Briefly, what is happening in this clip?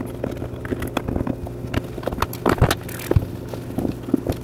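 Hands working on a home sewing machine: scattered small clicks, taps, scrapes and rustles of handling parts.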